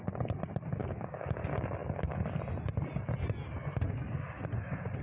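Fireworks display: aerial shells bursting one after another, several bangs a second over a continuous low rumble.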